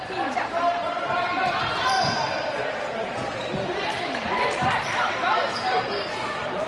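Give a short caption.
Live basketball game sound in a large gym: the ball bouncing on the hardwood floor, sneakers squeaking, and voices of players and spectators calling out throughout.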